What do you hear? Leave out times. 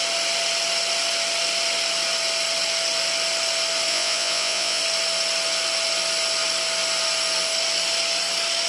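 Handheld electric angle grinder running with a steady high whine, its disc grinding grooves into the wooden handle of a hiking stick to carve a hand grip.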